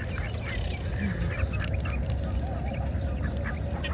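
Ducks quacking amid a busy chorus of short, repeated bird calls, over a steady low rumble.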